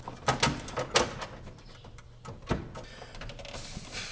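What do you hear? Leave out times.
Hands handling a Vintage Air heater unit and its wiring under a truck's dash: irregular small clicks and knocks, with two spells of rustling, scraping handling noise.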